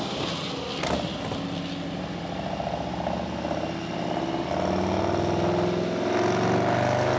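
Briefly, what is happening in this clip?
Harley-Davidson Road Glide Special's Milwaukee-Eight V-twin running under way, its pitch rising and falling as the rider accelerates and eases off, with gusts of wind rushing over the microphone.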